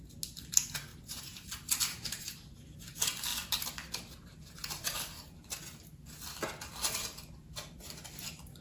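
Gold foil wrapper of a Ferrero Rocher chocolate crinkling as it is peeled open by hand, a quiet run of short, irregular crackles.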